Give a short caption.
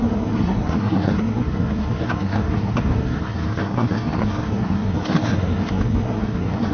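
Wind buffeting the microphone and water washing and splashing around a boat under way on choppy water.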